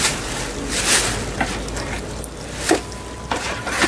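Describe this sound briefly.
Plastic garbage bag rustling and crinkling in bursts as fish scraps are pushed into it, with scattered sharp clicks from the handling.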